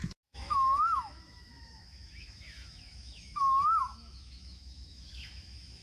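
Two loud whistled bird calls about three seconds apart. Each is a single clear wavering note that dips, rises and then falls away. Under them run a steady faint high-pitched whine and faint short chirps of other birds.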